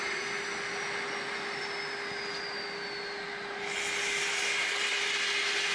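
Narrow-gauge steam locomotive 99 749 with a steady whistle note held throughout. About four seconds in, a loud hiss of steam starts as the cylinder drain cocks blow off at the front of the engine.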